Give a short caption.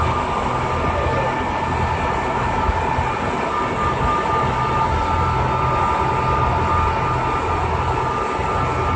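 River ferry's engine running steadily underway: a low throb with a steady whine on top, over the rush of water.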